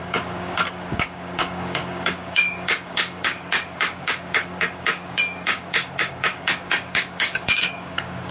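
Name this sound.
hammer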